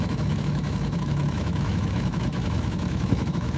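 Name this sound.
dragster engine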